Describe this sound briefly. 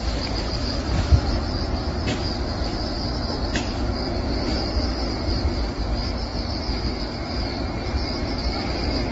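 Insects chirring steadily in a high, fast-pulsing trill, over a low rumble with a few scattered faint clicks.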